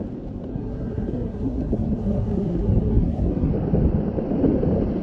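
Meepo Mini 2 electric skateboard rolling fast on asphalt: a rough wheel-and-road rumble mixed with wind buffeting the microphone, growing louder as the board picks up speed.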